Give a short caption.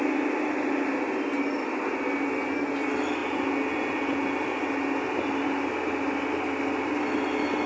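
Tractor engine running at a steady pace, heard from inside the cab while driving: a constant hum with no change in speed.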